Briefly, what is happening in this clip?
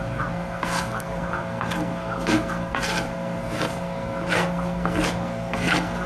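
About eight short rasping scrapes, irregularly spaced, over a steady hum and a faint regular ticking.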